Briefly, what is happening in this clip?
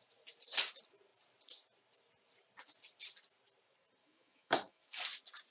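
Trading card pack and cards handled on a table: a run of short scratchy rustles, tears and clicks.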